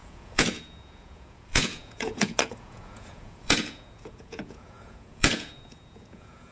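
A mallet striking the top of a PVC pipe used as a driver, four hard blows one to two seconds apart with a few lighter knocks between, tapping a new Timken carrier bearing down onto a Ford F350 driveshaft.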